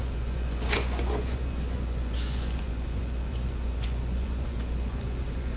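Baseball trading cards being flipped through by hand: a few faint card clicks and slides, the sharpest about a second in, over a steady high-pitched whine and low hum.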